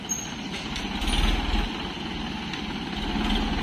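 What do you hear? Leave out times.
Sonalika DI 750 tractor's diesel engine running steadily as it pulls a trolley loaded with soil over a dirt track.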